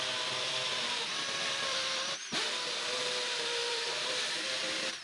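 Handheld electric drill running under load as it bores holes into a wall, its motor whine wavering in pitch. The trigger is let off and squeezed again for a moment about halfway through, and once more near the end.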